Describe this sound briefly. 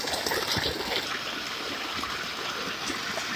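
Irrigation water pouring from a pump's outlet pipe and running down a field channel: a steady watery rush and trickle.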